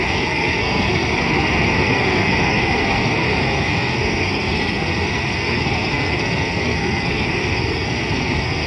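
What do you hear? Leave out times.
Steady outdoor bush ambience: a continuous high drone over a low rumble, with no distinct animal calls.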